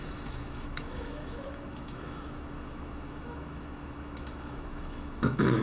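Computer mouse clicking a few times, sharp single clicks spaced out as files and windows are opened, with a louder short thump near the end.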